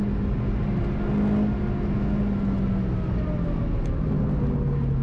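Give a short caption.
VW Golf GTI TCR's turbocharged 2.0-litre four-cylinder engine pulling hard at high revs at speed.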